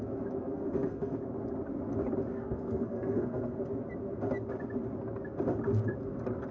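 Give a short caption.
JNR 115 series 1000-subseries train's MT54 traction motors humming at a steady pitch as the train runs at an even speed, heard inside the motor car. Under the hum is a dense rumble of wheels on rail, with occasional sharp clicks.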